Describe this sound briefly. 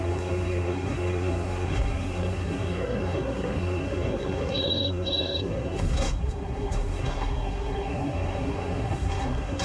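Skid steer's diesel engine running steadily under load while its grapple bucket works railroad ties, with steady whining tones over the engine.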